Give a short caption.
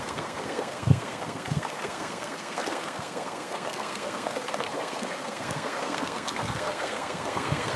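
Lakeshore ambience.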